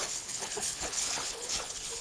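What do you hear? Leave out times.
Hens clucking softly and intermittently, with short calls scattered throughout and light rustling and scratching in the compost and wood-chip bedding.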